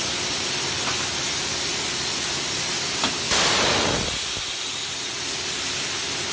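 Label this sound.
tape machine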